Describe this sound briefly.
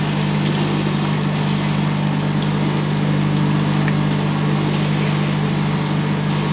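Aquarium pump humming steadily, with a faint even hiss over it.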